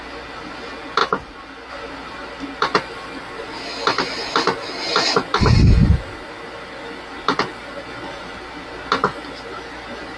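Scattered sharp clicks at a computer, several coming in quick pairs, with a brief hissy rustle and a low thump about five and a half seconds in.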